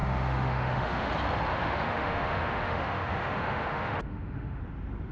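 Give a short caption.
Steady hiss and rumble of highway traffic, in three shots cut together.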